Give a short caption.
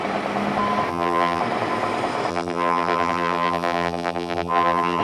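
Radio-controlled model Scania truck's sound module playing a steady diesel engine sound over the murmur of an exhibition hall crowd.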